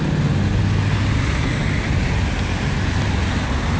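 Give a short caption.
Steady city road traffic noise.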